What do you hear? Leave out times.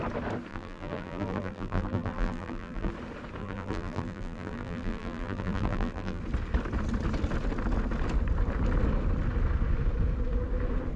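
Mountain bike riding fast down a dry dirt trail: knobby tyres crunching and skidding over loose dirt and gravel, with frequent clicks, rattles and knocks from the bike over bumps, over a steady low rumble of wind on the microphone.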